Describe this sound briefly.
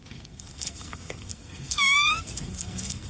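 Beagle puppy nosing and mouthing in gravel.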